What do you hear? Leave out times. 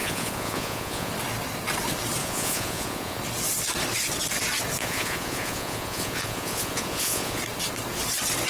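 Rustling and light clicks of cosmetic products and paper packaging being handled in a cardboard box with shredded paper filler, in scattered bursts.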